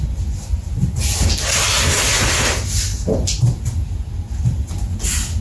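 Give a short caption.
A tall cardboard speaker box being handled and opened.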